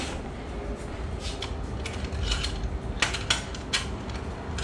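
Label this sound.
hand tools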